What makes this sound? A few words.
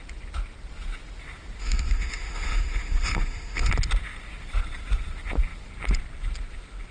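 footsteps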